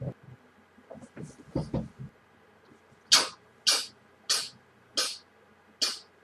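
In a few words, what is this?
clicks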